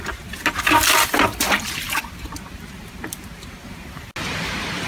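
Irregular scuffs and scrapes of someone climbing a dry, crumbly dirt bank, loudest a second or two in. About four seconds in, a steady hiss cuts in suddenly.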